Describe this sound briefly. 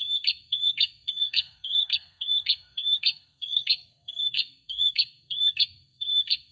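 A caged prenjak repeats a sharp, high, clipped call.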